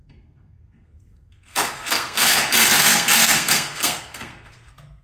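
Cordless drill running in uneven bursts against metal on the motorcycle, fitting a small sheet-metal screw. It starts suddenly about one and a half seconds in, runs for a bit under three seconds, then winds down.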